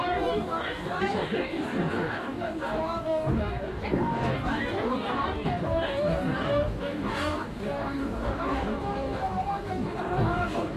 Rüttenscheid, Essen, Deutschland - essen, rüttenscheider markt, saturday market
Am Rüttenscheider Markt zum Markt am Samstag. Hier bei den Ständen der Blumenverkäufer. Die Klänge der Stimmen, Plastiktüten, Gespräche zwischen Kunden und Verkäufer. Im Hintergrund Strassenverkehr.
At the saturday market place. Here at the flower seller point. The sounds of voices - customers and sellers conversation, plastic bags. In The background street traffic .
Projekt - Stadtklang//: Hörorte - topographic field recordings and social ambiences